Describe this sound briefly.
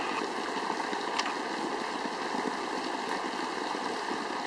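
Shallow forest creek running steadily over stones, an even rush of water, with two brief sharp clicks.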